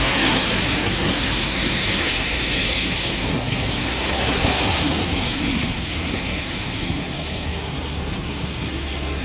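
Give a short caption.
Road traffic noise.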